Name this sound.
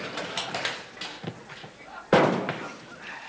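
bang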